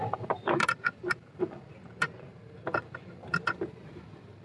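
Irregular sharp metallic clicks and light scrapes, clustered about half a second in and then spaced out, as a spin-on hydraulic oil filter canister is handled and threaded by hand onto its mount on a Sonalika DI 35 tractor.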